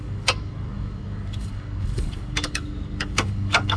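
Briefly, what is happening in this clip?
A few sharp metallic clicks as needle-nose pliers and a brake-shoe return spring knock against the drum brake shoes and backing plate while the spring is worked into its hole.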